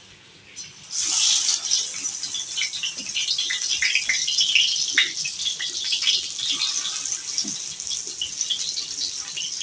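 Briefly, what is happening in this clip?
Batter-coated pumpkin-flower fritters sizzling and crackling in hot oil in an iron kadai.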